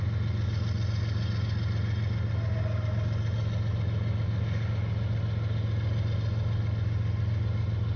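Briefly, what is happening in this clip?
Diesel locomotive engines running under power with a steady deep drone that holds one pitch throughout, as a loaded gravel hopper train pulls out.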